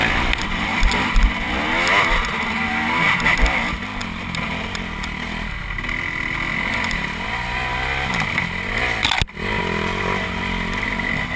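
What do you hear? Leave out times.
Off-road dirt bike engine running, revving up and down, with a few sharp knocks.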